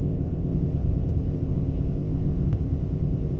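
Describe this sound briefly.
Steady low rumble inside the cabin of a Boeing 737-800 with CFM56 engines, heard from a window seat over the wing as the jet rolls onto the runway.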